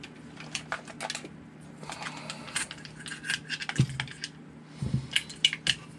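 Hands handling a 1/10 RC buggy chassis on a workbench: a run of small clicks, taps and light rattles of parts and wiring, with the chassis set down with a thump about three and a half seconds in.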